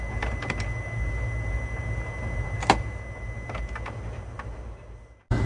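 Steady low rumble of a moving train heard inside a 2-tier AC sleeper coach, with a few light clicks and knocks and a faint steady high tone. The sound cuts out for a moment near the end and comes back louder.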